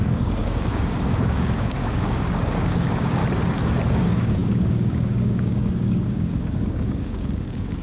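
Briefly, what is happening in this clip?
Personal watercraft (WaveRunner) engine running steadily under way.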